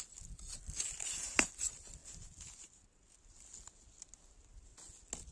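Footsteps and rustling on a gravelly path strewn with dry leaves, a run of small irregular crunches and clicks with one sharp click about one and a half seconds in.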